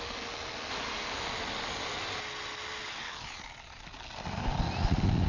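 Battery-powered saw cutting through wood: a loud steady cutting noise that dips briefly about three and a half seconds in, then picks up again with a rougher, lower sound.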